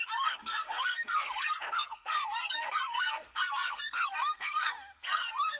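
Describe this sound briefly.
Several dogs barking and yapping at a tegu lizard, high-pitched and overlapping, with hardly a pause.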